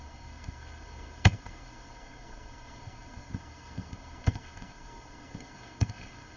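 Three isolated sharp key clicks on a laptop keyboard, about a second and a half, four and five and a half seconds in, the first the loudest, over a faint steady hum.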